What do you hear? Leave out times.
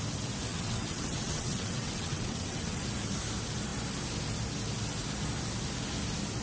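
Steady hiss of compressed air through a gravity-feed spray gun, spraying 2K clear coat in a paint booth.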